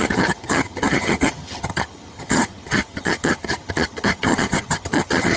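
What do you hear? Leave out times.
Fountain pen's metal nib scratching faintly across paper, writing Korean characters in a steady run of short, quick strokes.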